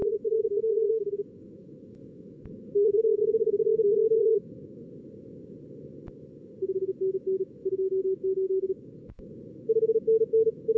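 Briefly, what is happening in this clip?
Morse code (CW) at about 38 words per minute, keyed in short exchanges that switch between two pitches, over a narrow band of receiver hiss. These are simulated contest callers and exchanges from a logging program's practice mode, worked on two radios in alternation.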